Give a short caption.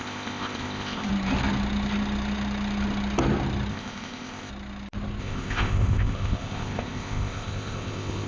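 Diesel engine of a Crane Carrier (CCC) garbage truck with a Wittke manual side-loader body, idling steadily.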